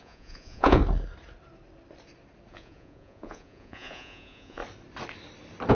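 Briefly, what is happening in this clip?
Car door handling on a Fiat 500.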